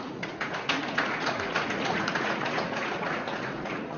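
Audience applauding: scattered claps thicken into dense applause about a second in, then thin out near the end.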